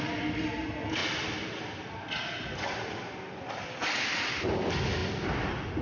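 Roller hockey play echoing in an arena: irregular knocks and thuds, the loudest about four to five seconds in.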